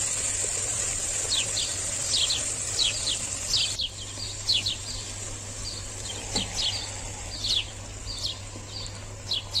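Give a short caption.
Frozen peas and diced carrots hitting hot ghee in a nonstick pan.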